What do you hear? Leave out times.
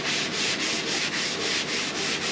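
Sanding on car bodywork, likely abrasive paper over body filler, in fast, evenly repeated strokes.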